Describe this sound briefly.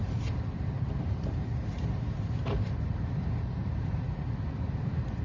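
Low, steady rumble of a car's engine and running gear heard from inside the cabin.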